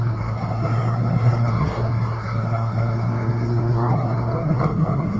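Komatsu crawler excavator's diesel engine running steadily as the machine digs, a constant low hum.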